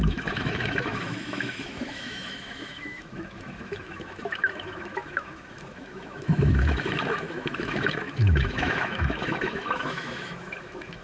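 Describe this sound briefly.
Scuba regulator exhaust bubbles heard underwater.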